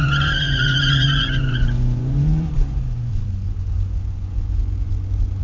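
Car engine running under power with tyres squealing for about two and a half seconds, heard from inside the car. Then the squeal stops and the engine settles to a steadier, lower hum.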